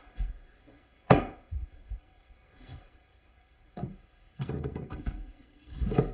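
Light knocks and handling noise as a glass vase in a wicker basket is set down and shifted on a glass-topped wooden dresser. There is one sharp knock about a second in, and a longer stretch of shuffling and knocking near the end.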